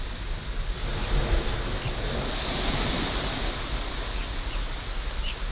科蹄澳, Nangan Township - Sound of the waves
Birdsong, Sound of the waves